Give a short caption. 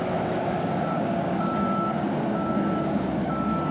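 Hyundai tracked skid steer's diesel engine running under load while grading, its pitch rising and falling as it works.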